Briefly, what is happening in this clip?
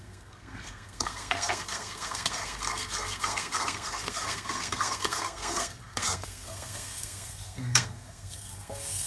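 A perforated steel ladle stirs and scrapes thick, bubbling jaggery syrup in a metal kadhai, with a light sizzle.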